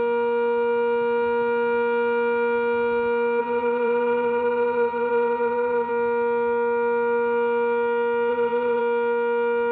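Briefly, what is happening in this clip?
Sentry 10V outdoor warning siren sounding a steady alert signal: a loud, held multi-note chord.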